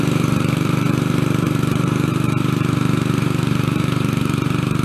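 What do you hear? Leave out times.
Snapper rear-engine riding mower's 8 hp engine running steadily while mowing, slowly growing fainter as the mower drives away.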